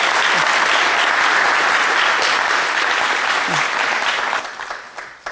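Audience applauding steadily, then thinning out over the last second or so and stopping with a single final clap near the end.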